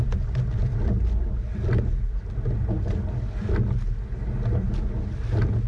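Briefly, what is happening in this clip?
Coxed rowing eight racing.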